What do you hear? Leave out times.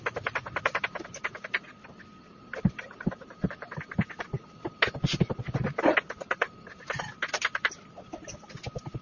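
Plastic drinking straws clicking and rattling against each other and against a plastic-covered tabletop as they are pushed and tapped into line by hand, in quick irregular runs of light ticks with a few sharper clicks. A faint steady high whine runs underneath.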